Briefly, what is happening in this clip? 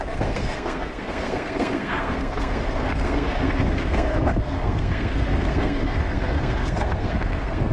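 Steady wind rush on the microphone of a camera riding a mountain bike at race pace, with scattered knocks and rattles from the bike over rough trail.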